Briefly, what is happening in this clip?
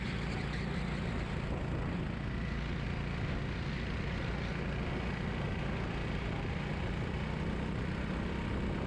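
Go-kart engine running steadily at speed, a continuous drone mixed with wind noise, with no breaks or sharp events.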